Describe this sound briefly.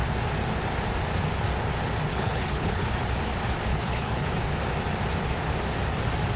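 Freight train of tank cars rolling steadily past at close range, a continuous rumble of steel wheels on the rails.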